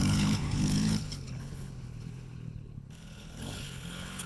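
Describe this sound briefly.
Honda TRX300EX quad's single-cylinder four-stroke engine revving in repeated bursts as the ATV is ridden and slid around on grass, its pitch rising and falling.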